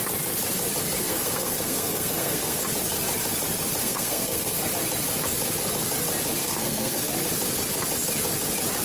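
Steady mechanical din of small model engines running, with faint ticks about once a second.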